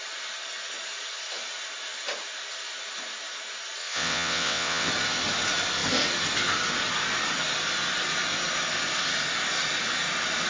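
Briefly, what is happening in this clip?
Handheld shower head spraying water onto a kitten and a tiled shower floor.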